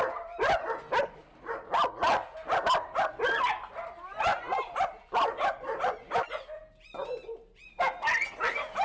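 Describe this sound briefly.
Many dogs barking and yipping over one another, loud and almost nonstop.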